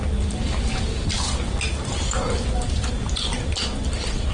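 Close-up chewing and mouth sounds of someone eating mutton and rice, with scattered short wet clicks and smacks over a low steady hum.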